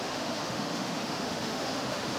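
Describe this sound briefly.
Indoor fountain.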